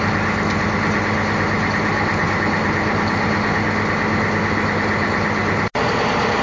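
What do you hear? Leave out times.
Chao Phraya river boat's diesel engine running under way, a loud steady drone over rushing water.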